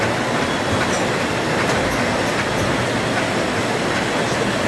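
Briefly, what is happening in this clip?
Automatic roll-bag making machine running, a Gur-ish DRM-ROLL 900 line sealing and perforating film on its drums.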